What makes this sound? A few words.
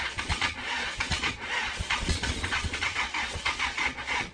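car engine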